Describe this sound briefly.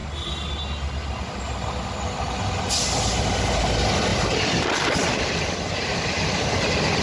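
An EMD WDP-4B diesel-electric locomotive.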